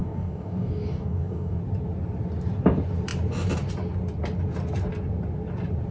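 Steady low room hum, with a single knock about three seconds in followed by a couple of seconds of light clicks and rustling.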